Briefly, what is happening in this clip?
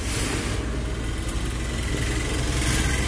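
Diesel engine and road noise heard from inside the cab of a Mahindra Bolero pickup on the move, a low steady rumble that swells and eases with the throttle.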